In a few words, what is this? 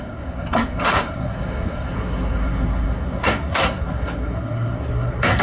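knocks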